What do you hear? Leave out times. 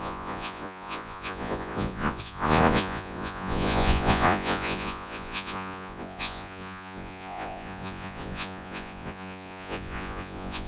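Mountain bike rattling over a rough trail.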